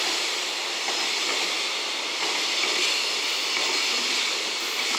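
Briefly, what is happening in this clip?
Container freight train hauled by an EF210 electric locomotive passing close by.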